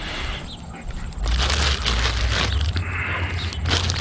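Plastic treat bag crinkling and rustling as it is handled, the crackle starting about one and a half seconds in and running on, over a steady low rumble.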